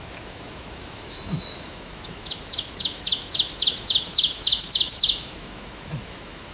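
A songbird singing: a few short high whistled notes, then a fast series of repeated two-part notes that grows louder over about three seconds and stops abruptly.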